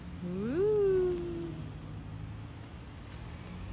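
A single drawn-out wordless "oooh" from a person's voice, about a second and a half long. It glides up in pitch, then holds and slowly falls, the kind of sound someone makes in admiration.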